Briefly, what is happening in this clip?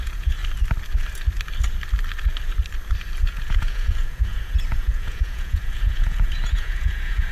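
Wind buffeting the microphone over the rumble and jolts of a rigid 1990 Peugeot Hurricane mountain bike riding over road shoulder and concrete path, as a dense low rumble full of irregular thumps.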